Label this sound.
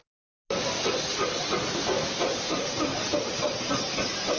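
steam locomotive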